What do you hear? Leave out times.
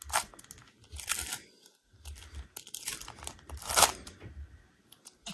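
Gan XS speedcube being turned.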